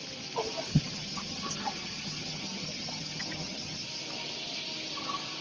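A steady, high-pitched chorus of summer cicadas. A soft thump comes about half a second in.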